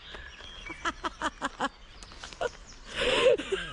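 An animal giving a quick run of short, sharp pitched calls, about five or six a second. A louder rough sound with a falling pitch follows about three seconds in.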